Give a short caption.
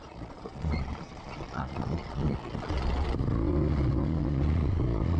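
KTM 525 XC quad being bump-started: rolling over rough ground with irregular knocks and rumble.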